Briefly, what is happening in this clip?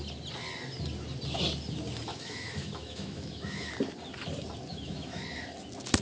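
Farmyard sounds.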